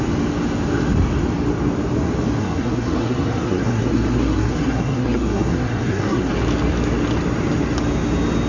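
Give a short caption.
Long Island Rail Road M9 electric multiple-unit train humming steadily at the platform, with a low drone and a steady mid-pitched tone from its on-board equipment.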